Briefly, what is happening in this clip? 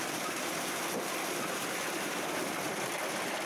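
Kubota DC93 combine harvester running steadily as it cuts standing rice, a continuous mechanical noise from its engine and cutting and threshing gear, with strong wind buffeting the microphone.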